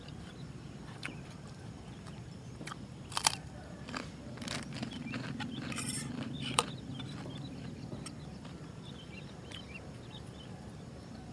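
Close-up eating sounds: crunchy chewing of a fried cracker, then a fork scraping and clinking in a metal camping pot of noodles. Two sharp clinks stand out, about three and a half and nearly seven seconds in.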